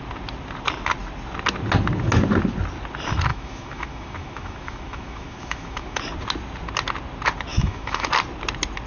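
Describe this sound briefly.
Plastic clicking and clacking of a Ghost Cube, a shape-shifting 3x3 twisty puzzle, as its layers are turned by hand.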